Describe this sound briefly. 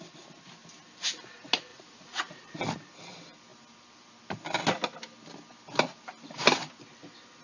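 Camera handling noise: scattered clicks and knocks.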